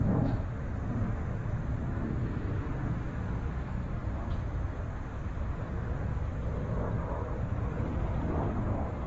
Taitung Forest Park, Taiwan - Fighter flight traveling through
Fighter flight traveling through, Binaural recordings, Zoom H4n+ Soundman OKM II ( SoundMap20140117- 7)
Taitung County, Taiwan, January 2014